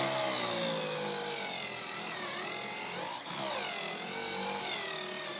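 Electric drill driving a hole saw into a wooden board. The motor runs loud under load, its pitch sagging and recovering as the saw teeth bite, then it cuts off at the end.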